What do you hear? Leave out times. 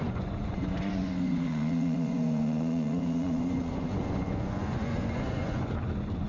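RENNtech SLR racing kart's engine running hard on a lap. Its pitch falls and climbs again several times as the kart slows for corners and accelerates out of them.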